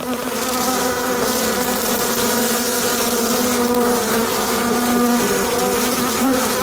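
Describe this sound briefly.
Honeybees buzzing at a beehive entrance.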